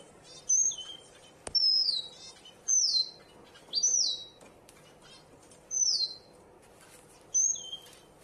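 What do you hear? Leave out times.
Caged finches calling.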